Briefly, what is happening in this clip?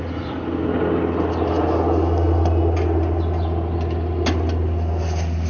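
Cardboard box and paper packing rustling and scraping as a small stainless-steel camping stove is lifted out, with a few sharp clicks. Under it runs a steady low machine hum.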